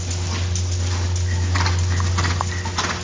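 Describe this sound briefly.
Hoofbeats of a horse being ridden round on the soft dirt footing of an indoor arena, a quick run of footfalls. A steady low rumble runs underneath them.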